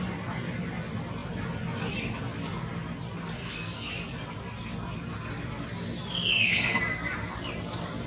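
High-pitched animal calls in forest: two buzzy, high calls of about a second each, the first about two seconds in and the second about four and a half seconds in, followed by a short call falling in pitch, over a faint steady hum.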